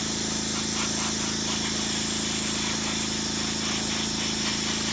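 Iwata HP-CS airbrush hissing steadily as it sprays alcohol-thinned paint at under 10 PSI. A low steady hum runs underneath.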